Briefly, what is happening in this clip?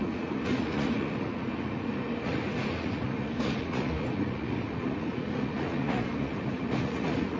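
Passenger train coach running at speed, heard at an open door: a steady rumble and hum of the wheels on the rails.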